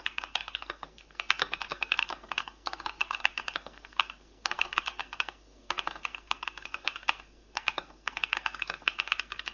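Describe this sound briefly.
Typing on an Ikki68 Aurora R2 65% mechanical keyboard with stock Alpaca linear switches, aluminium plate, Poron dampener kit, brass bottom weight and lubed, Holee-modded stabilizers. A fast run of keystrokes is broken now and then by short pauses.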